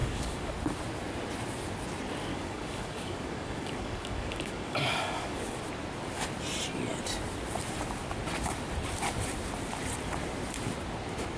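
Footsteps through grass with faint rustling and scattered small handling clicks as a person walks up to a foam deer target and kneels beside it. There is one brief louder sound about four and a half seconds in.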